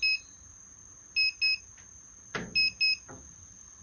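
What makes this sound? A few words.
moisture meter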